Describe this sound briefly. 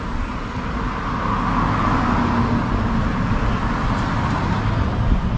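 A road vehicle passing.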